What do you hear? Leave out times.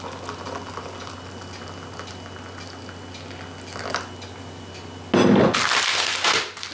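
Pre-boiled water pouring from a kettle into a glass Pyrex measuring cup, a steady pour.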